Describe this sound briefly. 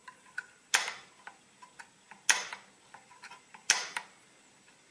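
Toothed metal number wheels of a Quixsum fractional adding machine's mechanism being turned by hand, giving a run of small light ticks.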